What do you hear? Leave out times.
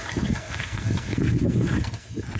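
A bullock-drawn wheeled plough working across tilled soil.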